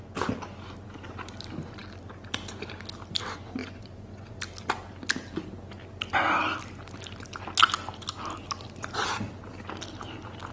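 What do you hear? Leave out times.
A man chewing and biting mouthfuls of rice mixed with braised pig trotters and pickled cabbage, close to the microphone.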